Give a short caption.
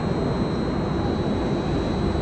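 Stadler FLIRT electric multiple unit creeping slowly into a station: a steady low hum and rolling noise with a faint steady tone and a couple of faint clicks.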